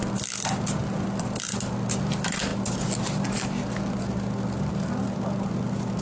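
Cardstock and paper die-cut pieces rustling and scraping under the fingers as they are handled and pressed onto a card, in four short rustles about a second apart.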